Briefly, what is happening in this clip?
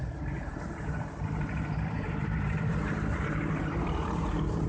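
Mixed road traffic passing close by: motorcycles, cars and trucks, with a steady engine and tyre rumble that swells and fades as vehicles go past.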